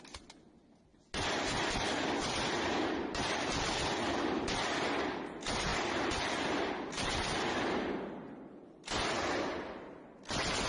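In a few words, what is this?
rifle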